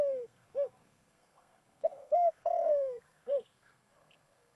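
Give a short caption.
Spotted dove cooing.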